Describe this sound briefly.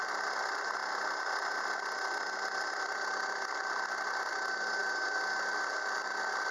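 Helicopter running steadily in flight, heard from inside the cabin: a constant engine whine made of several high tones over a steady rushing drone.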